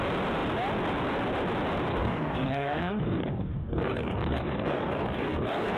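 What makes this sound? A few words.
wind noise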